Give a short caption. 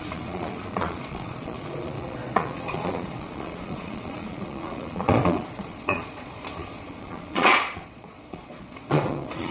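Chopped onion sizzling in hot oil in a nonstick wok while a spatula stirs and scrapes it, with a handful of sharper knocks and clatters of utensil against pan spread through the stretch.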